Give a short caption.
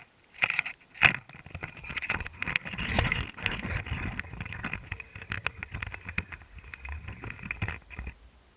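Underwater sound inside a GoPro's waterproof housing as the camera moves through the water and along the seabed: a low rumble of water flow with many scattered knocks and clicks against the housing.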